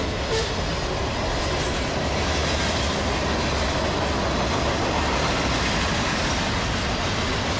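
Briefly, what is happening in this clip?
Freight train cars rolling past close by: a loud, steady rumble and clatter of steel wheels on the rails.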